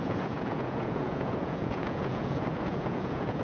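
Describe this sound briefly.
Motorcycle engine running at road speed under heavy wind noise on the microphone.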